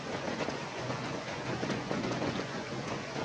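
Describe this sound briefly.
Steady rain falling, a dense hiss made of many small drop impacts.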